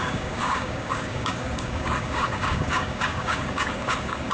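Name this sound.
spoon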